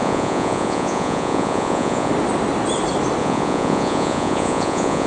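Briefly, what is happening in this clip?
Steady rush of flowing river water, with faint, short high bird chirps here and there.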